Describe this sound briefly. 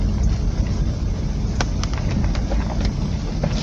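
Small car driving slowly along a rough farm track, heard from inside the cabin: a steady low rumble of engine and tyres, with scattered light ticks from the track surface under the wheels.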